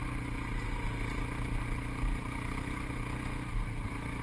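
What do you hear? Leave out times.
ATV engine running at a steady, even pace while riding over sand.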